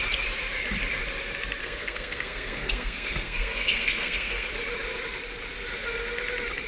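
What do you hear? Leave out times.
Electric go-kart's motor whining.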